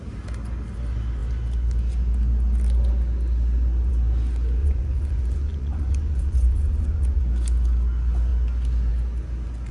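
Small plastic ketchup packet crinkling and crackling as it is torn open and squeezed out, over a steady low rumble.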